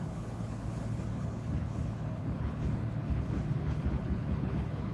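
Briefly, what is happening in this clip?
Kintetsu 2610-series electric train accelerating away from a station, heard from inside the passenger car.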